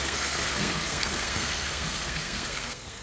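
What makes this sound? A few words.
hiss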